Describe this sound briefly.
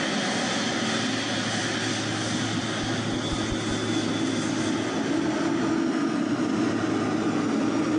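Jet airliner engines running with a steady high whine over a continuous rushing roar.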